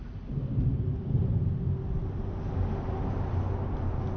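Low, steady rumble of vehicles crossing the bridge overhead. It swells about half a second in and then holds.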